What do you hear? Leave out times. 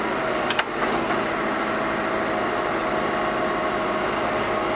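Hydrema MX14 mobile excavator running steadily with a hydraulic whine as the tiltrotator grapple works. There is a small click.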